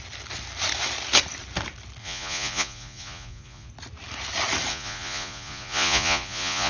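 White tissue paper crinkling and rustling as it is pulled out of a gift and crumpled by hand, in several bursts with a few sharp crackles between.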